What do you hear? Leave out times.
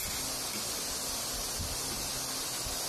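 Steady background hiss with a faint low hum, broken by a few soft clicks.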